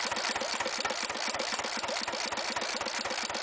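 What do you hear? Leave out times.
Restored circa-1924 Lion D Type single-cylinder stationary petrol engine running steadily under its throttle governor, with an even, rapid beat.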